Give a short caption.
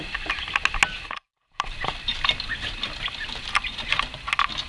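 Coturnix quail chicks moving and pecking about in pine-shaving bedding.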